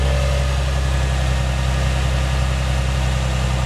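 Infiniti G35 Coupe's 3.5-litre V6 idling steadily, heard from underneath the car.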